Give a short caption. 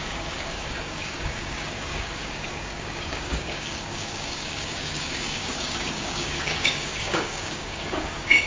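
Steady hiss of running water, like a tap running.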